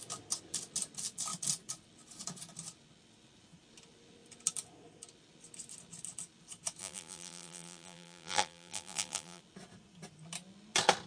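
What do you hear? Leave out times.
Small metal gun parts and tools clicking and tapping as a folding stock adapter is fitted.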